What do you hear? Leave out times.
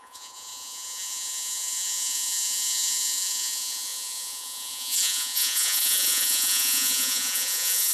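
Wood lathe running with a steady whine while a gouge cuts the outside of a spinning heart-shaped sycamore bowl blank.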